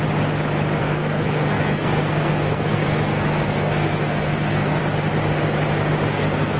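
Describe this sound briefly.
Scrap metal shredding line machinery running: a steady motor hum with a constant low tone under a rushing noise.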